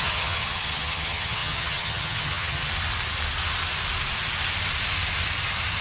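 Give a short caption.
Whole chicken sizzling in a hot cast iron skillet on an outdoor burner: a steady frying hiss with a low rumble under it.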